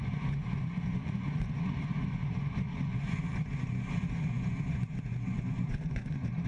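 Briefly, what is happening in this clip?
Steady, loud wind rumble buffeting a GoPro camera mounted on the front of a road bike ridden at race speed.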